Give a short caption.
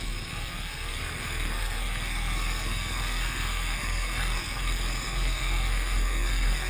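Motorcycle engine running on a gravel road, heard from a camera on the moving bike, with wind rumbling on the microphone.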